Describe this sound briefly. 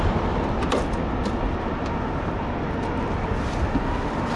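Terracotta roof tiles clacking and knocking against each other as they are lifted off a stack in a pickup truck bed.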